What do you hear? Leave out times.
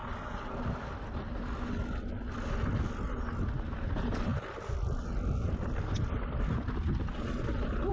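Mountain bike descending a steep, loose, rocky trail on the brakes: tyres grinding and clattering over loose rock with a continuous rattle of small knocks, and a faint steady drone underneath. The brakes are held on hard throughout the descent and are hot enough to smell.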